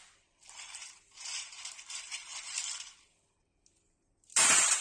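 Water-soaked stone chips clattering and clinking against each other and on steel as they are scooped by hand from a steel bowl of water and set on a steel tray, with water splashing. A run of small clinks, a short pause, then a louder clatter about four and a half seconds in.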